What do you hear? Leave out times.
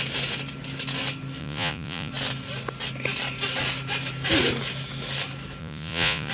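Bodies scuffing and bumping on a trampoline mat during grappling: irregular rustles and soft thumps over a steady low hum.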